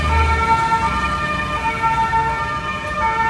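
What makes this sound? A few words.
fire truck siren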